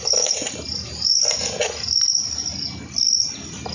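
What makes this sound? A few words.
rooster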